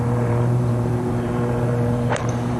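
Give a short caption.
A golf iron striking the ball.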